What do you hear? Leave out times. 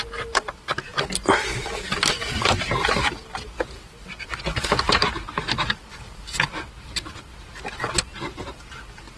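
Small plastic clicks and rubbing of wiring connectors and cables being handled and plugged back into a car's centre-console trim piece, the clicks coming irregularly.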